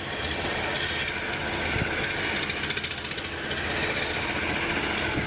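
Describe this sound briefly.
Wooden fishing boat's diesel engine running steadily as the boat motors past at slow speed.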